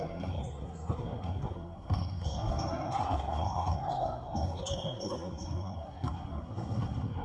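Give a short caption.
Basketballs bouncing and being dribbled on a hardwood gym floor, a steady run of sharp knocks that echo in the large hall, with players' voices calling in the background.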